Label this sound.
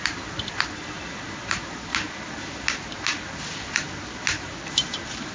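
remote control buttons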